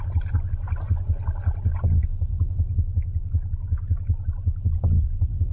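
Underwater river ambience: a steady, fluttering low rumble with scattered gurgles and clicks of water and bubbles.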